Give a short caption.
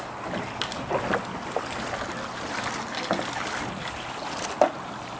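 Two paddlers getting into a two-person kayak and pushing off: irregular knocks and clunks of paddles against the kayak's hull.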